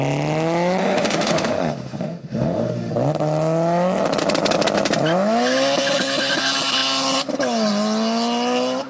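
Subaru Impreza WRX STI's turbocharged flat-four revving hard on launch control, with dense crackling pops from the anti-lag system. It then pulls away under full acceleration, the engine note climbing and dropping back twice in the second half at gear changes.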